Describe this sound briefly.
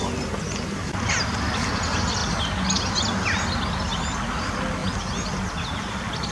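Small birds chirping and singing, many short calls, over a steady low rumble of wind on the microphone.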